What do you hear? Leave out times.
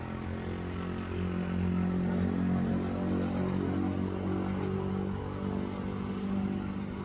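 Electric KRL commuter trains at a station platform.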